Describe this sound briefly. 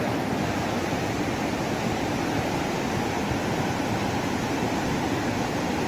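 A river in flood, thick with mud, rushing in a loud, steady torrent.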